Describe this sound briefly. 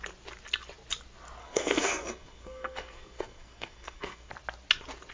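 Close-miked eating of shrimp noodle soup: chewing and crunching, with a run of small clicks from chopsticks and spoon.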